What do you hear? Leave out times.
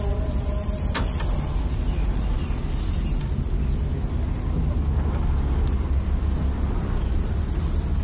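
Mutton tikka skewers sizzling over a charcoal grill: a steady hiss with a few sharp clicks.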